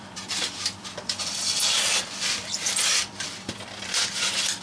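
Utility knife cutting and scraping pink extruded polystyrene foam, irregular rasping strokes, with one sharp crack a little after four seconds.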